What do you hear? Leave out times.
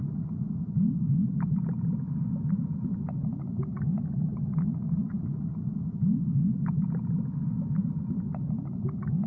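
Steady low underwater rumble of an aquarium water ambience, flecked with faint scattered clicks.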